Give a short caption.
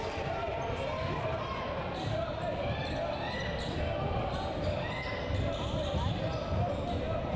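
Live sound of a basketball game in a gym: a basketball dribbled on the hardwood floor over steady crowd chatter, with a few short high sneaker squeaks.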